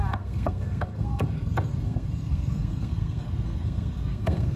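Cleaver chopping roasted meat on a wooden block: sharp knocks about three a second, a pause of a couple of seconds, then two more near the end. Voices and a steady low traffic rumble underneath.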